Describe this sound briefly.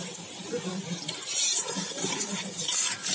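Hand mixing dry wheat flour and sugar in a stainless steel bowl.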